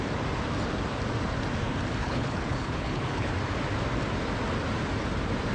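Steady rushing of fast-flowing creek water.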